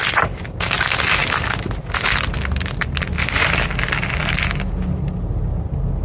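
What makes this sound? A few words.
bedding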